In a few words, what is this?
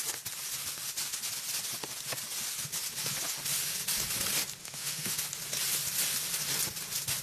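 straw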